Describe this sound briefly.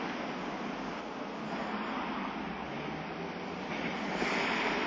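Nagasaki Electric Tramway streetcar pulling away from a stop and running off down the street, its sound blending into street traffic, with wind buffeting the phone microphone.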